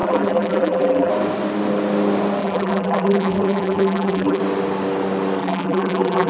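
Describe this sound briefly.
Steady hum of an engine, several even tones holding a nearly constant pitch, over the wash of ocean waves on the beach.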